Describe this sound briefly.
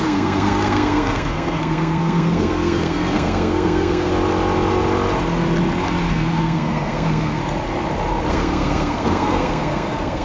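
Yamaha WR250R dual-sport motorcycle's single-cylinder four-stroke engine running continuously, its pitch rising and falling as the throttle is opened and closed on a trail ride.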